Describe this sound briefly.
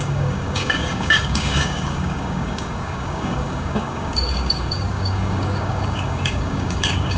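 Small dishes clinking and clicking lightly as cats eat from them and a hand sets one down.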